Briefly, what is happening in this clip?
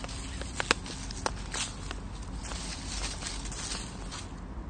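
Dry fallen leaves rustling and crackling under the paws of two dogs scuffling and wrestling in play.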